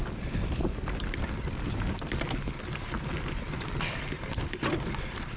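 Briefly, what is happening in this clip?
Wind buffeting the microphone of a mountain bike's camera during a descent, over the tyres running on a rough stony trail, with many short clicks and rattles from the bike as it bounces over the rocks.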